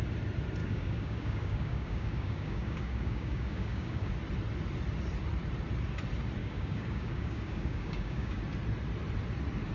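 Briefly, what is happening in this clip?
Steady low rumble of airliner cabin noise on final approach, from the jet engines and the airflow over the fuselage.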